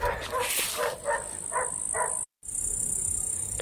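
A dog barking about five times in quick succession, short pitched barks roughly a quarter second apart.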